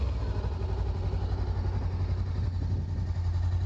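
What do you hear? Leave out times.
Honda CBR500R's parallel-twin engine idling steadily.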